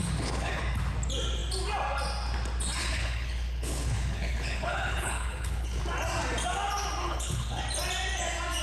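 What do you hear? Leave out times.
Indoor volleyball play: a volleyball slapped by hands and hitting the court floor in sharp knocks at irregular intervals, mixed with players' voices calling out.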